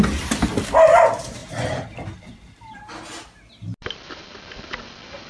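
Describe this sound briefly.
A dog barking in a quick series.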